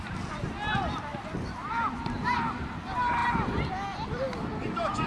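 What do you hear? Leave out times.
Young players' voices calling and shouting on the pitch: many short high calls overlapping one another, with a steady outdoor background behind them.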